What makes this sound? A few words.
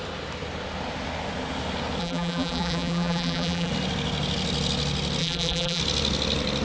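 vehicle engine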